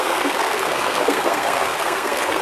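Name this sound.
stream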